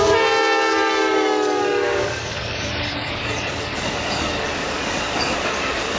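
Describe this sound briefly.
Passenger train rolling on the rails with wheel rumble and clatter.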